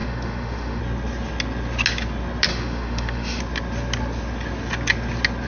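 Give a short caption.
Steady low hum of kitchen equipment, with scattered light clicks and clinks of utensils.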